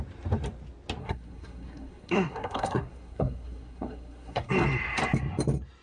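Metal clicks, knocks and scrapes of a wrench on a tight supply-line nut at a brass shutoff valve under a sink, coming in short flurries as the nut is worked loose and the line comes off.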